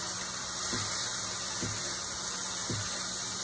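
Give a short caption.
Ground beef and onions sizzling in a frying pan.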